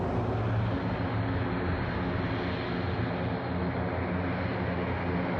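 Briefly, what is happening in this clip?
Twin Pratt & Whitney PW127G turboprop engines and propellers of an Airbus C-295 (CC-295 Kingfisher) running as it taxis.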